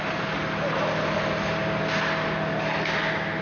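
Ice hockey rink sounds during play: skates scraping the ice and a few sharp clacks of sticks hitting the puck, over a steady low hum.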